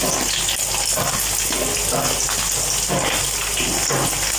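Hot oil sizzling and crackling in a clay pot as chopped shallots are pushed in from a cutting board, with scattered small pops and clicks.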